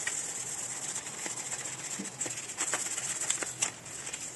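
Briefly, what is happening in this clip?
Hands working potting soil and roots while repotting an aspidistra: soft rustling and crumbling of soil with many small clicks and knocks.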